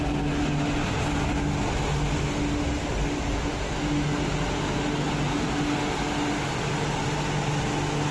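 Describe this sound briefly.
MTR Q-train electric multiple unit running into a station platform and slowing to a stop: a steady rumble of wheels on rail with a low electric motor hum, easing as the train slows.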